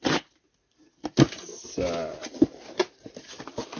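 Cardboard shipping carton being cut open with a box cutter and its flaps pulled back: two short scrapes of the blade through packing tape at the start, then cardboard rustling with several sharp knocks as the flaps fold open.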